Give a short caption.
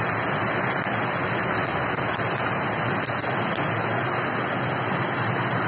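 Steady rushing of a shallow river over stones, with scattered sharp ticks.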